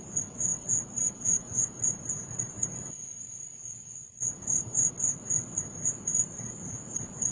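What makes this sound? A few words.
cricket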